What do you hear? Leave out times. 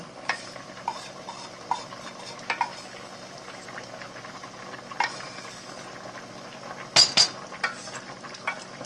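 A spoon scraping and clinking in a small enamel saucepan as browned roux is scraped out into a pot of cabbage in tomato sauce and stirred in, with scattered sharp clinks.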